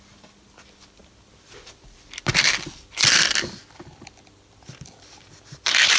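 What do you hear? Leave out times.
Close-up handling noise from a plastic gum bottle and a rubber shark hand puppet knocking and rubbing together.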